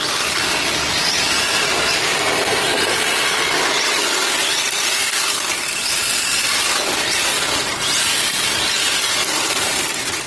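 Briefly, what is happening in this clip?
Electric RC drift car (Kyosho Fazer VE-X) running on asphalt: a high-pitched motor and drivetrain whine that surges and eases with the throttle as the car slides through drifts, with tyre scrub on the tarmac.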